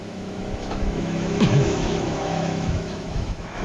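A motor vehicle's engine running as it passes, its sound building over the first second and a half, holding, then easing toward the end. There is one sharp click about one and a half seconds in.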